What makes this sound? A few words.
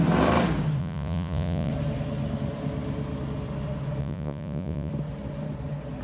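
car engine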